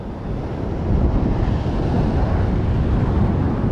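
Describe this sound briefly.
Heavy ocean surf breaking and washing over shoreline rocks, with strong wind buffeting the microphone.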